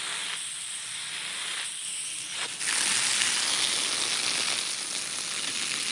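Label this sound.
hose spray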